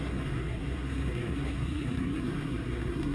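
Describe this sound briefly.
Yamaha TW200's single-cylinder four-stroke engine running steadily at trail speed, heard from on the bike itself.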